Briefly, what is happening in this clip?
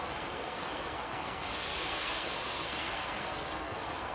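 Steady outdoor background rushing noise, with a few faint, short high chirps of small birds now and then.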